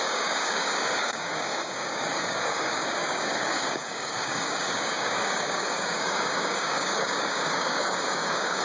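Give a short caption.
Waterfall: white water rushing steadily over rocks.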